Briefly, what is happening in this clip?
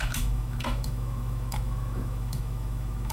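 Irregular, scattered clicks of a computer mouse and keyboard, about eight in all.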